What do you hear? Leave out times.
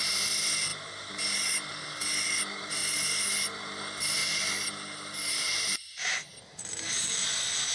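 Electric bench grinder running with a steady hum while a small metal carburettor throttle slide is pressed against the spinning wheel in repeated short strokes, each giving a harsh grinding rasp as the slide is ground shorter.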